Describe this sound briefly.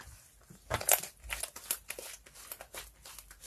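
White slime being stretched, folded and squeezed by hand: sticky crackling and small pops.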